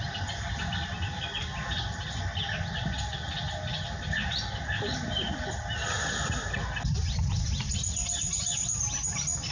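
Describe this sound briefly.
Small birds chirping repeatedly in short high notes.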